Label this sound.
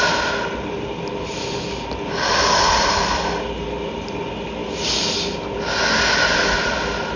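breathing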